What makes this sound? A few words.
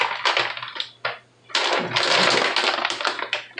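plastic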